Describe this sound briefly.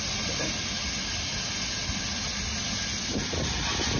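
Steady hiss of steam escaping from a standing steam locomotive.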